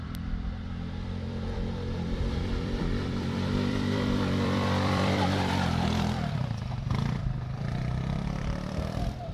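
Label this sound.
ATV engine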